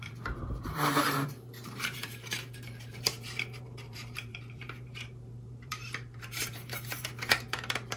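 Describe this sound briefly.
Hard plastic model-kit parts of a Saturn V rocket clicking and rubbing as they are handled and fitted together.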